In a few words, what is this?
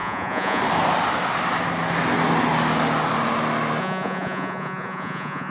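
car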